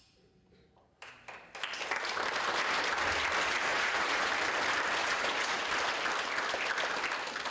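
Audience applauding in a large hall: the clapping starts about half a second in, swells quickly to a loud, dense applause, and begins to fade near the end.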